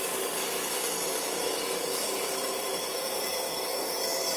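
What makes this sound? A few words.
band saw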